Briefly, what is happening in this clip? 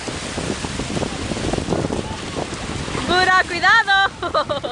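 Ocean surf washing in the shallows, with wind on the microphone.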